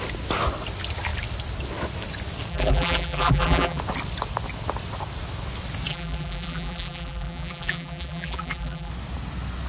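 Wet mud and shallow muddy water being disturbed, with a few sharp splashes or slaps about two and a half to three and a half seconds in and scattered small wet clicks, over a low steady rumble.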